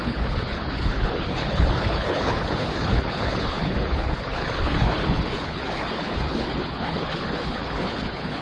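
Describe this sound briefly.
Steady wind noise on the microphone, with sea waves washing against a rocky shore.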